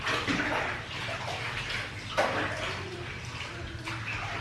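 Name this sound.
bathtub water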